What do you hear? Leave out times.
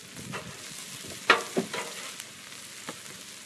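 Food sizzling on a hot Blackstone 36-inch flat-top griddle, a steady frying hiss. Through it come scattered scrapes and taps of a metal spatula lifting bacon off the griddle.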